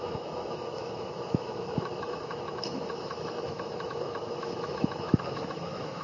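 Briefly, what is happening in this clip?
Steady background noise with a low hum, broken by four short sharp clicks.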